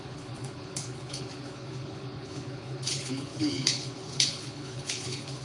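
Kitchen background: a steady low machine hum with scattered light clicks and knocks of kitchen work, most of them in the middle.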